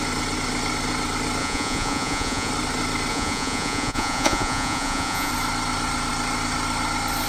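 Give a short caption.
A small motor hums steadily.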